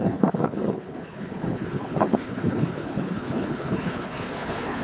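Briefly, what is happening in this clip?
Diesel locomotive of an MBTA commuter train sounding its multi-note air horn for a grade crossing.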